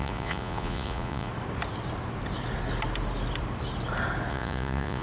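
Footsteps with scattered light taps and one sharp click about three seconds in, over quiet outdoor background with faint bird chirps.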